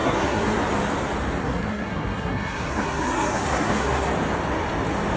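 Steady traffic noise of cars driving past on a city street, a continuous rush of engines and tyres.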